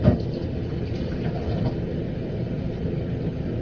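Kitchen faucet running steadily, with a knock just after the start and a faint click near the end.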